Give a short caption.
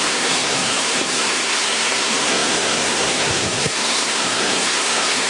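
Multi-tiered waterfall pouring over rock ledges into a pool: a steady, loud rush of falling water.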